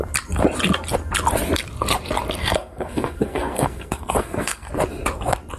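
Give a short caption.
Close-up crunching and chewing of firm green guava slices, with irregular crisp crunches throughout, over a low steady hum.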